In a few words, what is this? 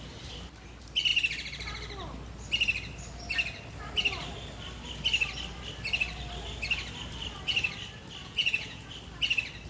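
bird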